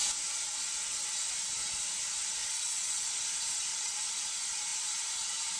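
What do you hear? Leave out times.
Steam hissing steadily from a small saddle-tank steam locomotive standing in steam.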